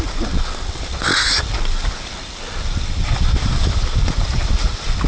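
E-mountain bike riding down a wet, leaf-covered trail: tyres rolling over leaves and mud, with the bike knocking and rattling over bumps. A short hiss comes about a second in.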